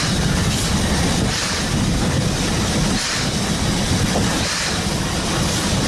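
Ōigawa Railway train running along the line: a steady rumble with a hiss above it, dipping briefly about every second and a half.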